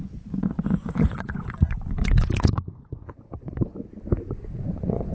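Wind buffeting the microphone as a low rumble, with knocks and rustles of handling; the loudest stretch comes about one to two seconds in, then breaks off abruptly.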